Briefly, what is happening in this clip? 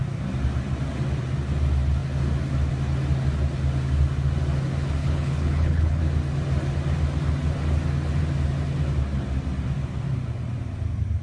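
Rotec R3600 nine-cylinder radial engine running steadily on a test dyno at part throttle.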